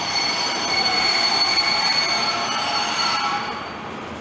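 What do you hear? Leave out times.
Regional passenger train rolling past a station platform.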